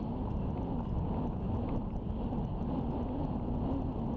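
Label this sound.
horse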